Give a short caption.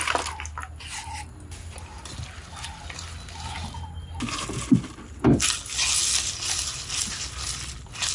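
Hand mixing fried jackfruit pieces into a wet spice paste in a pot: a run of short crunching and squelching strokes.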